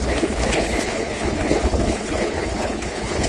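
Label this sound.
bicycle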